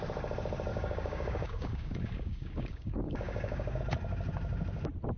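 Fishing boat's engine running steadily, a continuous low rumble.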